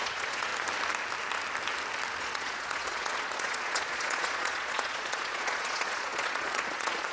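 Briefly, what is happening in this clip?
Audience applauding in a concert hall.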